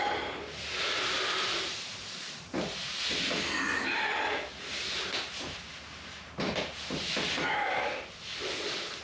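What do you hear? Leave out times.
A man breathing hard through TRX suspension-strap press-ups.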